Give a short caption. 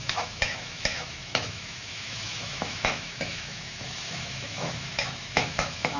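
Steel ladle scraping and clacking against a kadai (wok) as fish and onion-tomato masala are stirred and sizzle in hot oil, cooking down until soft.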